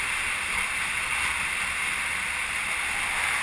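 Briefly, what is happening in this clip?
Steady wind noise on the microphone: a constant rushing hiss over a low rumble.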